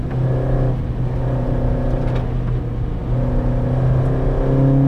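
Peugeot 205 rally car's engine heard from inside the cabin, holding steady revs through a bend with two brief breaks, then rising in pitch and loudness near the end as the car accelerates.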